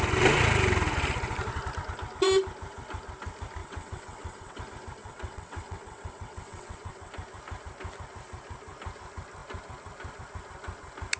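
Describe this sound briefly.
Honda XRM 125's single-cylinder four-stroke engine idling with steady, even firing pulses.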